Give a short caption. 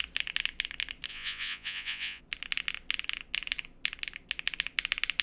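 Fast typing on the numpad of an Extreme75 mechanical keyboard with KTT Strawberry switches and GMK keycaps: quick runs of keystroke clacks with a couple of brief pauses. It sounds like a PE foam board.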